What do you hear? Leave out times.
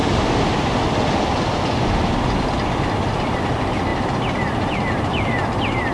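Steady low outdoor background rumble with no voices.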